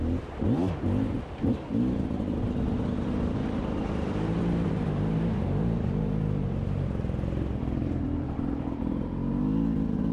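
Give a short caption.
Beta 300 two-stroke enduro motorcycle engine being ridden, its revs rising and falling constantly as the throttle is opened and closed.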